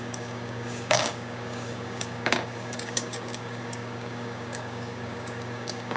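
Small metal parts and tools clinking and knocking on a workbench as they are handled: a handful of sharp separate clicks, the loudest knock about a second in. A steady low hum runs underneath.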